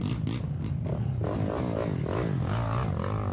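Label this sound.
dirt bike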